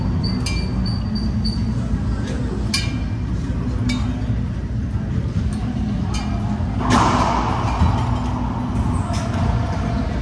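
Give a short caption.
Racquetball rally: sharp smacks of the ball off racquets and the court walls, a dozen or so at irregular intervals, echoing in the enclosed court over a steady low hum.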